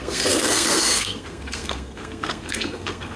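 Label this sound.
noodle slurping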